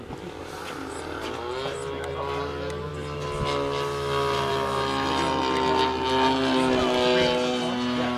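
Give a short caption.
Electric motor and propeller of an Airfield T-28 radio-controlled model plane running on the ground.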